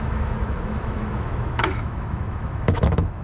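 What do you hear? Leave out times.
A few sharp knocks and clunks from test gear and hoses being handled at a cast-iron sewer cleanout, over a steady low rumble.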